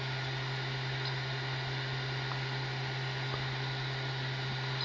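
3D printer's cooling fans running steadily: an even hiss over a constant low hum, with a few faint ticks.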